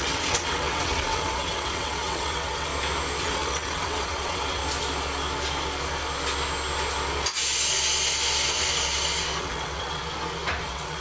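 Kominato Railway KiHa 200 diesel railcar's DMH17C eight-cylinder diesel engine running with a steady low drone under a mechanical hum. About seven and a half seconds in, a loud high hiss lasts about two seconds, and the sound eases off slightly near the end.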